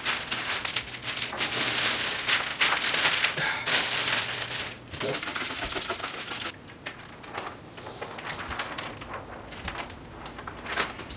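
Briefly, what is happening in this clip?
A large sheet of mirror window film crinkling and crackling as it is handled.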